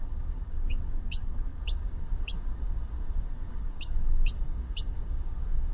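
A young chick peeping: two runs of short, high chirps, each rising in pitch, about four near the start and three or four more about two seconds later, over a steady low rumble.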